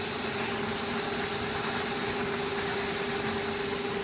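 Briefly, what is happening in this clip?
Industrial paper guillotine cutter at work.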